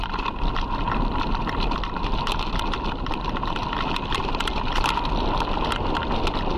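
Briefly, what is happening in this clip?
Mountain bike ridden fast over a rough dirt trail, recorded from a camera mounted on the bike or rider: a continuous rumble of tyres and frame over the ground, with many sharp rattles and knocks as it bounces over bumps.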